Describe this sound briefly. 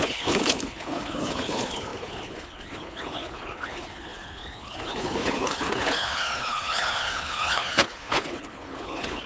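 Brushless electric motor and drivetrain of a 1/10 scale four-wheel-drive RC stadium truck (Arrma Vorteks 4x4 223S BLX on 3S) whining up and down in pitch as it accelerates and slows over a dirt track, with tyre noise on dirt and a few sharp knocks.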